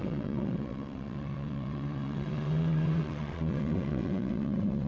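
BMW G80 M3's twin-turbo straight-six driving slowly toward the listener on the exhaust, a deep, steady low note. It rises a little in pitch and gets louder about three and a half seconds in as the car comes closer.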